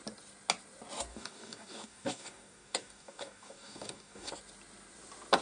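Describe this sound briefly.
Small metal parts of a vintage ignition coil and key switch being handled and fitted by hand on a plastic tub.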